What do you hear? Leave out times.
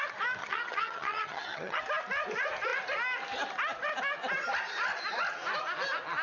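A woman laughing hysterically.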